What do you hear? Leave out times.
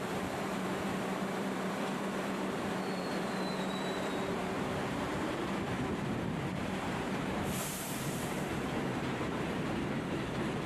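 Stainless-steel NYC subway train moving off along an elevated steel structure.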